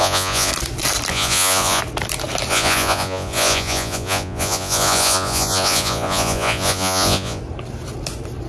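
Trading card pack wrapper being torn open and crinkled: a dense run of crackles and rips that dies down after about seven seconds.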